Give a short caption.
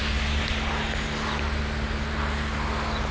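Steady engine hum with road traffic noise and a few sharp clicks.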